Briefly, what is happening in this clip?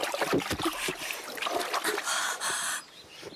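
Water splashing and sloshing in a lake in irregular bursts as someone thrashes about at the surface.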